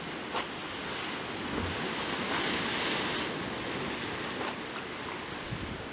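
Sea surf washing over and around breakwater rocks: a steady rush of foaming water that swells to its loudest about halfway through and then eases back.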